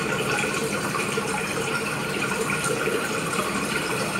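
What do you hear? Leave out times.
Top-loading washing machine running a wash: water swishing and splashing in the drum over a steady faint motor hum.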